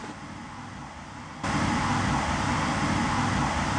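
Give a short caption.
Low, steady hiss and hum of a quiet underground room, with a faint tick or two.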